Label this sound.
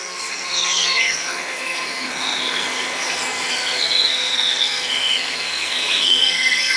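chainsaw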